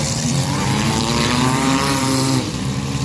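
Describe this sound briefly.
Several demolition derby car engines revving hard at once, their pitches rising and falling over one another without a break.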